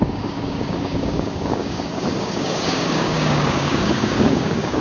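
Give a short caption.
E-2D Advanced Hawkeye's twin turboprop engines and propellers.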